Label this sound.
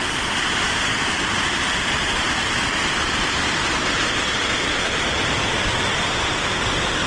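running water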